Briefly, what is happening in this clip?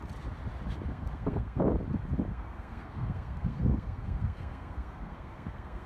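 Wind buffeting a phone's microphone: a low, rough rumble with irregular stronger gusts.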